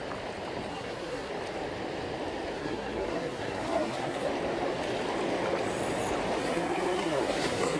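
River water rushing through a weir chute, a steady roar that grows gradually louder.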